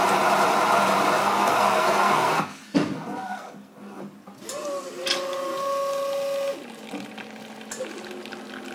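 Tiger bean-to-cup coffee machine grinding beans for about three seconds, then cutting off suddenly with a clunk. A steady motor whine follows for about two seconds, then a quieter steady hum as the machine begins to dispense.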